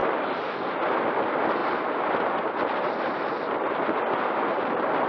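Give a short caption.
Wind rushing over the microphone of a bicycle-mounted camera on a fast downhill road descent: a steady, rough rush of noise.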